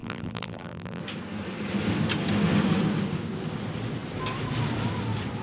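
A steady low rumble that swells about one and a half seconds in, with a few light clicks and knocks from hands working among the cables and metal drive cage of an open desktop PC.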